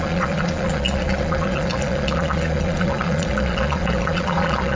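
Single-serve pod coffee maker brewing a cup: a steady pump hum under hot coffee streaming and dripping into a glass mug.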